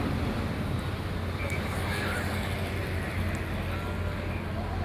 Taipei, Taiwan - Taiwan LGBT Pride
Zhongzheng District, Taipei City, Taiwan, 27 October